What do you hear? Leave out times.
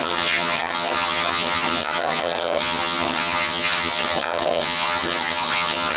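Steady rush of running water, with scattered clinks and knocks of porcelain bowls, chopsticks and a ladle as food is dished up.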